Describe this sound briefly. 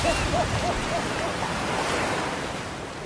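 Glacier ice calving: a section of the ice front collapsing and crashing into the sea with a loud, rushing roar of falling ice and churned water.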